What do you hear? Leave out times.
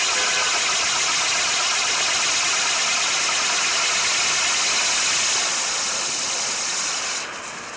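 Spinning Catherine wheel firework giving off a loud, steady hiss as its jets of sparks burn.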